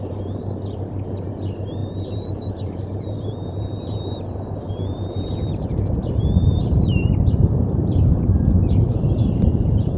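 Birds singing around the nest in a series of short whistled, sliding phrases, over a low rumbling noise that grows louder about six seconds in.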